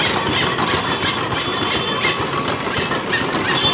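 Belt-driven sugarcane juice machine running, its ribbed steel rollers turning as cane is fed through, with a steady mechanical clatter of about three knocks a second. A thin high squeal joins near the end.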